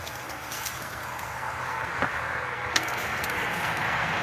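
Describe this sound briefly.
Footsteps crunching and rustling through dry leaf litter and brush, swelling and fading as the walker moves.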